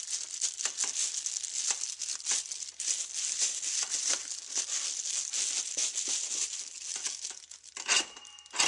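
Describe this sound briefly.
Reflectix foil bubble insulation crinkling and tearing as a section is cut out with a knife and pulled away.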